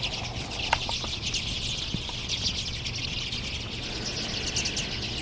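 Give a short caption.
Large flock of Common and Hoary Redpolls calling together: a dense, continuous twittering chatter of many short overlapping calls.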